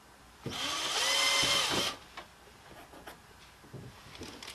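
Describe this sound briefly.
Cordless drill boring holes through a kayak's plastic hull for pad-eye screws: two short runs of a steady whine, each spinning up and winding down.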